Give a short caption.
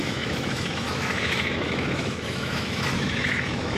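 Diesel locomotive hauling tank cars.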